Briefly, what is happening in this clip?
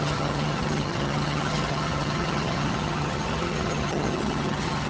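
Lorry engine idling steadily.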